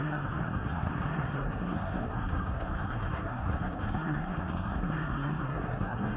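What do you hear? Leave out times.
Dirt bike engine running steadily under way.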